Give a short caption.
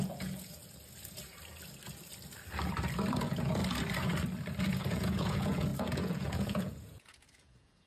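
Tap water running and splashing into a stainless-steel sink while hands scrub black plastic leg caps under the stream.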